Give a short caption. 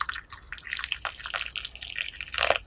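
Water poured in a thin stream into a small Yixing zisha clay teapot over loose puer leaves, splashing and trickling as it fills.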